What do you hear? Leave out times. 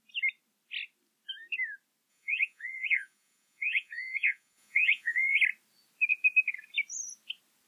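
LeConte's thrasher singing: a long run of short, varied phrases, one after another with brief gaps.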